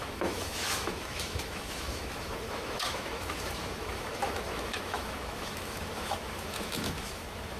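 About half a dozen faint, scattered taps and clicks, irregularly spaced, over a steady low hum.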